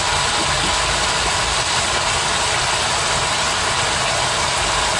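Chicken in soy sauce sizzling and simmering in a wok over the heat, a steady even hiss.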